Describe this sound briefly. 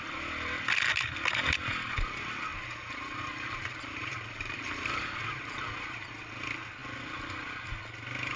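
Yamaha TT-R trail bike's single-cylinder four-stroke engine running steadily while riding over rocky dirt trail.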